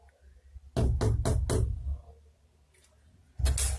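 Knocking on a wooden door: four quick, evenly spaced knocks, about four a second, then a second, louder burst of knocks near the end.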